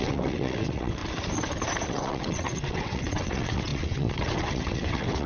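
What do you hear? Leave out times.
Hardtail mountain bike descending a rough dirt and rock trail, heard from the rider's helmet: a constant dense clatter and rattle of the bike and its tyres over the ground.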